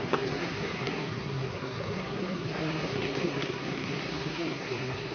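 Steady street traffic, with a vehicle engine humming past, and a few light clicks of a container lid and serving spoon as rice is scooped.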